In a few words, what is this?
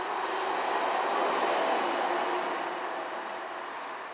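workshop ambience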